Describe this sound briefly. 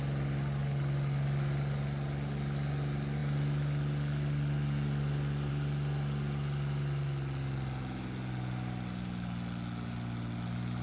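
A John Deere farm-stock pulling tractor's engine running under full load as it drags a weight-transfer sled.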